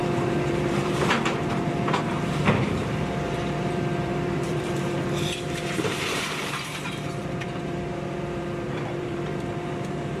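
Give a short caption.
Heavy machinery running with a steady hum while scrap metal is loaded into a hydraulic scrap press.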